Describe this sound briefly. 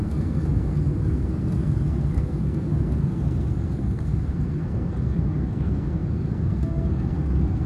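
Steady low rumble of a Boeing 787-10's engines and airflow heard inside the passenger cabin on final approach.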